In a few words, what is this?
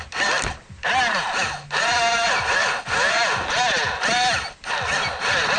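toy RC motor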